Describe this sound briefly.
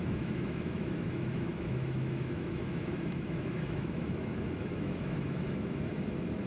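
Boeing 737-800's CFM56-7B jet engines heard from inside the cabin: a steady drone with low hum while taxiing.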